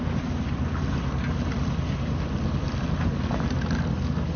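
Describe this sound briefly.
Diesel engines of road-paving machines, an asphalt paver and a tandem roller, running with a steady low drone. A few sharp clicks and short bursts of noise come over it.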